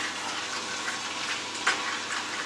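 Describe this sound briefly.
Two slow juicers crushing carrots: an all-stainless-steel Angel twin-gear juicer and an Omega VRT 350 single-auger vertical juicer.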